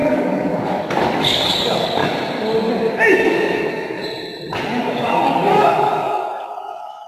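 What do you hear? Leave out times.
Badminton rally in a large indoor hall: rackets striking the shuttlecock.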